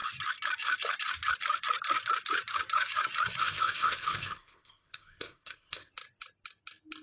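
Wire whisk beating an egg in a small clay cup: a fast, even clicking and scraping of the wires against the earthenware, about six strokes a second. About four and a half seconds in it turns quieter and slower, about four clicks a second.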